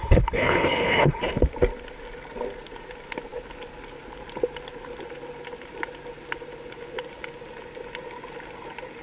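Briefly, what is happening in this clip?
Underwater sound picked up by a camera in the water over a coral reef.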